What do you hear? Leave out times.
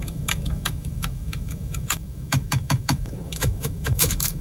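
Fingers tapping and clicking on a car's steering wheel trim and controls.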